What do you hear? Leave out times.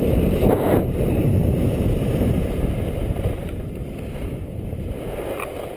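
Wind rushing over a helmet-mounted camera's microphone while sliding fast downhill on snow, with the scrape of the run over the snow.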